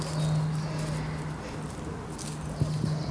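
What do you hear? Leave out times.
Outdoor ambience.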